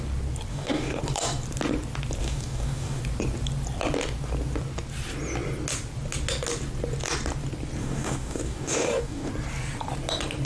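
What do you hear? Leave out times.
Close-miked biting and chewing of a Magnum Mini Almond ice cream bar: the chocolate-and-almond shell cracking between the teeth and the ice cream being chewed, with wet mouth and lip sounds in irregular bursts.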